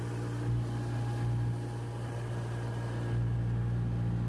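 The engine of a 1981 Polsport Chojnice 'Kasia' motorboat running steadily under way, one unchanging pitched drone with water noise from the hull beneath it.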